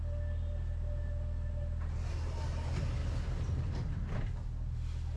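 Uijeongbu light-rail train, a rubber-tyred VAL 208, running along its guideway as heard from inside the car. A steady low hum carries throughout, with a thin whine that fades out about one and a half seconds in, followed by a louder rushing running noise.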